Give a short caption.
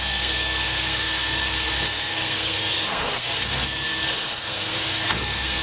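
Electric workshop machine running steadily with a humming motor and a high, hissing cutting noise, broken by a few sharp knocks.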